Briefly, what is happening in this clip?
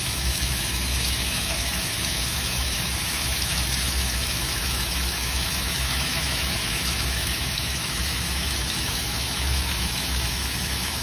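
Marinated chicken pieces frying in hot oil in a non-stick wok: a steady sizzle, with a few sharp ticks here and there.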